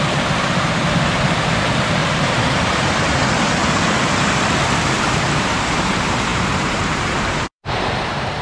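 Steady rush of fast-flowing stream water. It breaks off abruptly about seven and a half seconds in and then carries on a little quieter.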